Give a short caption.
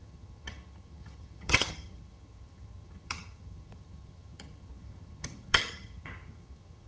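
Small metal magnetic balls clicking as they snap onto a block built of them: irregular sharp single clicks, with a few short rattling clatters of several balls at once.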